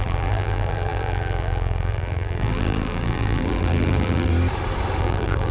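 Motor vehicle engine running under way, speeding up with a rising pitch through the middle of the clip, then dropping off suddenly near the end.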